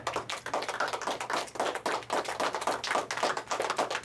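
Applause from a small group: many quick, overlapping hand claps.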